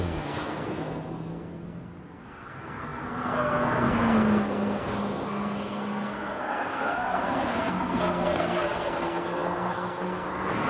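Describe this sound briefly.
BMW 4 Series Coupe driven hard in several passes that swell and fade, its engine revving up and dropping in pitch through gear changes, with tyres squealing at times.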